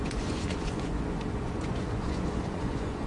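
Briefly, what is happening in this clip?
A small paper letter being folded and handled, with light crackles.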